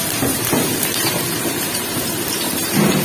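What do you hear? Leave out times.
Sliced onions sizzling in hot oil in a non-stick wok, shallow-frying toward light pink, with a few soft strokes of a silicone spatula stirring through them.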